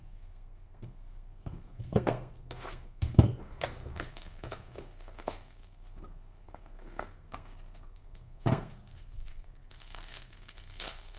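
A small cardboard box of trading cards being handled and set down with a few sharp knocks, then a foil card pack being torn open and crinkled near the end.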